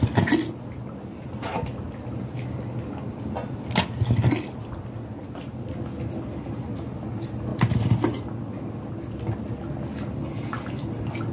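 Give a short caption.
Thick hot vegetable caviar ladled through a plastic funnel into a glass jar: liquid pouring and splashing into the jar.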